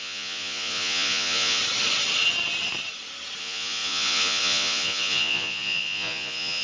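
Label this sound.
power tool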